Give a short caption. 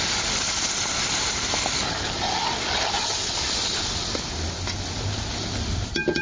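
Masala of tomato, onion and curry leaves sizzling and bubbling in oil in a large pan, a steady hiss.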